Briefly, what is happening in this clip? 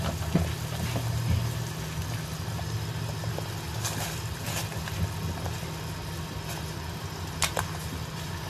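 Pot of pork bone and papaya soup at a rolling boil, bubbling steadily over a low steady hum, with a few sharp clicks now and then.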